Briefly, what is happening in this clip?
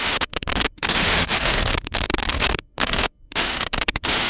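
Loud hiss and static on a small RC plane's onboard FPV recording.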